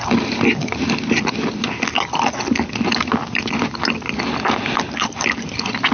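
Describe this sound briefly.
Close-miked biting and chewing of a matcha latte macaron with a thick cream filling. After a quiet start.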